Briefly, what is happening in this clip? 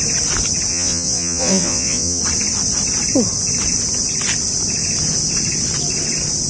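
Loud, steady, high-pitched drone of a forest insect chorus, unbroken throughout.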